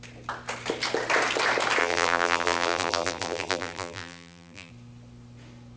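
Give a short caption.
Audience applauding.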